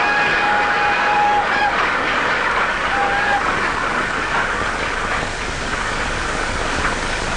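Steam train pulling away. Its whistle holds a long note that stops about two seconds in, then gives a short blast a second later, over the steady noise of the moving train.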